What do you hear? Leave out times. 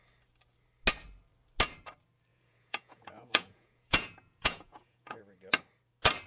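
Hammer striking a socket used as a bearing driver, tapping a 6205 2RS sealed ball bearing into a snowmobile chain case: about ten sharp metallic hits at an uneven pace, each with a short ring, driving the bearing until it seats fully.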